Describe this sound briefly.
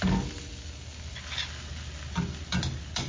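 Sliced beef and onions sizzling in a stainless steel skillet while metal tongs toss them, clicking and scraping against the pan. The sizzle swells louder several times as the meat is turned.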